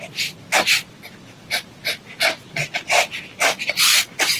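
Sakura Micron fineliner pen drawing ink lines on sketchbook paper: a series of faint, short scratching strokes.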